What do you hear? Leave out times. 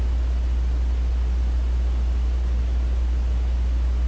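Steady low electrical hum under an even hiss, with no other sound: the noise floor of the recording microphone.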